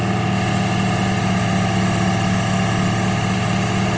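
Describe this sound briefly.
Diesel engine of a log truck running.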